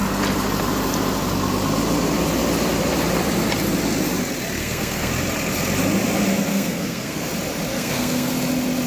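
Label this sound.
backhoe loader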